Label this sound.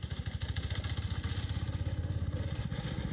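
go-kart engine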